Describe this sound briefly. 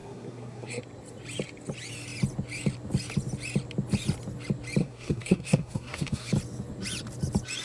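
Axial SCX24 RC crawler's small brushed motor and gears whirring in short high bursts as the throttle is blipped.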